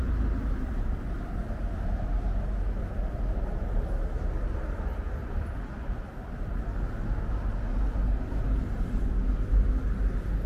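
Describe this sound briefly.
Steady city street traffic: a continuous low rumble of passing road vehicles.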